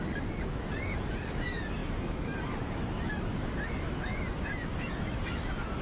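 Steady roar of Niagara Falls' rushing water, with a colony of gulls calling over it in many short rising-and-falling cries.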